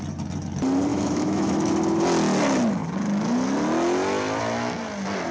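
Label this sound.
race car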